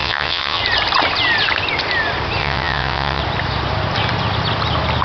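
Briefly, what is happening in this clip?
A small dog's paws stepping and splashing in shallow creek water at the bank.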